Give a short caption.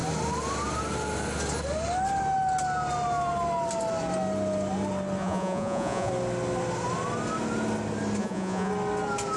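Fire engine's siren wailing, heard from inside the cab.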